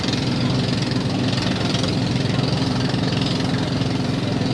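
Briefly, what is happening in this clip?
Steady low drone of docked ships' diesel engines idling at the pier, with a fainter, higher hiss that swells a couple of times.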